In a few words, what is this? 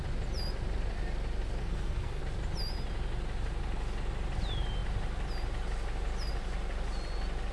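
rumble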